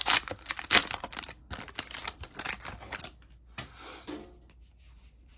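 Foil trading-card booster pack wrapper being opened and crinkled by hand: a dense run of sharp crackles for about three and a half seconds. A short soft rustle follows about three and a half seconds in as the cards are pulled out, then only faint handling.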